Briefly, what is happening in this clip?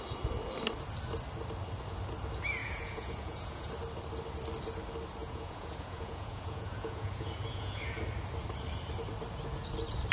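Woodland birdsong: several birds giving short, repeated downward-sweeping chirps, with a steady low rumble underneath.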